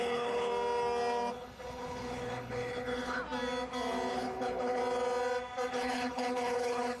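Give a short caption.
Truck air horns blown in long, overlapping blasts as a convoy of trucks passes, several steady pitches sounding together like a chord.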